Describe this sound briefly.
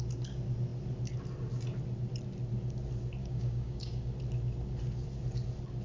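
Table-side eating sounds.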